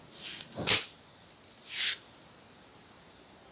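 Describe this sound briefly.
Handling noise of an aluminum grapefruit corer and its wooden handle: soft rubs and light clicks.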